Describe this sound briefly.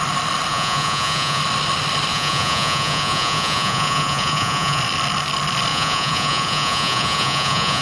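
Unpowered gravity racer coasting downhill at speed: a steady rush of wind on the onboard microphone with the wheels rolling on asphalt, and a thin steady whine running through it.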